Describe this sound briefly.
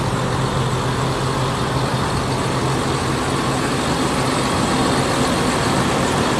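2008 John Deere 7630 tractor's six-cylinder diesel engine idling steadily.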